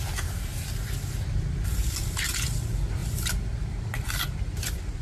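Mason's trowel scraping mortar on bricks: several short, irregular scrapes over a steady low rumble.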